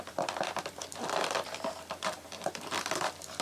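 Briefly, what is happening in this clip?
Cardboard doll-box packaging being handled and pulled apart by hand: irregular crinkling and rustling with many small clicks and crackles.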